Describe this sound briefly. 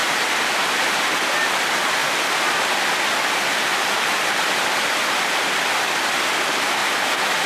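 Small waterfall: water spilling over a rock ledge close by, a steady rushing splash that does not change.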